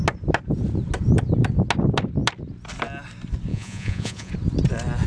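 Hammer striking nails in pallet wood: a run of about nine quick, sharp blows that stops about two and a half seconds in, clinching the nail points that came through flat against the wood.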